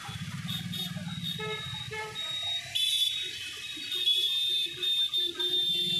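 Vehicle horns honking repeatedly in slow, jammed city traffic, high-pitched beeps that overlap, starting about half a second in and loudest about halfway through. A motorcycle engine runs low underneath.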